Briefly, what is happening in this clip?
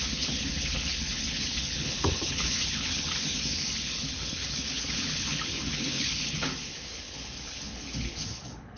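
Kitchen tap running and splashing over a mesh range hood filter as it is rinsed in the sink.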